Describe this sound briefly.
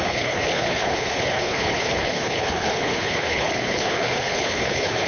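Steady rush of a fast mountain stream cascading white over boulders and logs.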